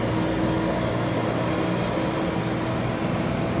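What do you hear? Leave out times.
Madvac 101-D sidewalk litter vacuum running steadily.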